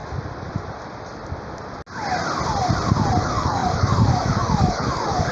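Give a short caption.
Heavy rain pouring steadily.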